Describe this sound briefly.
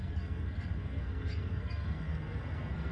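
Amtrak stainless-steel passenger cars rolling past close by.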